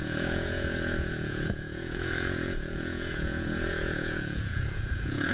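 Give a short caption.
Racing ATV engine revving hard through rough off-road terrain, its pitch climbing and falling as the throttle is worked.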